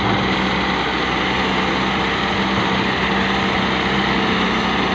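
Diesel engines running steadily with a constant hum: a Massey Ferguson 385 tractor idling close by while a Hitachi wheeled excavator works its boom and bucket.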